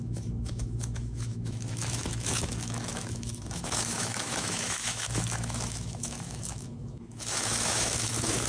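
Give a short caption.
Plastic cling film crinkling and crackling as it is pulled and stretched over a glass bowl.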